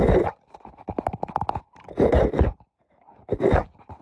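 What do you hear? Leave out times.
Scraping and rubbing of plastic console trim being worked at by hand.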